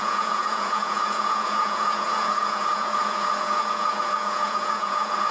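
An old Maxim metal lathe running steadily, a boring bar cutting inside the bore of a spinning metal plate. It makes a steady low hum with a constant high whine over it.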